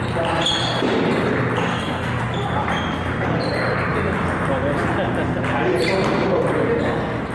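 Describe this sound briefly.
Table tennis balls clicking off paddles and tabletops in rallies, many short sharp ticks at an uneven pace, from more than one table.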